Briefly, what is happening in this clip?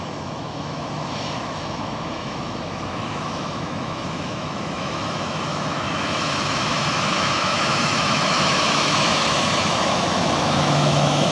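Southwest Airlines Boeing 737 jet engines as the airliner arrives.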